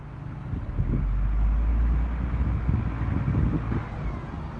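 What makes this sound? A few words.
bus engine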